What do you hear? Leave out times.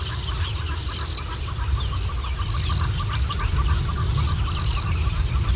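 Dawn chorus at a bushveld waterhole.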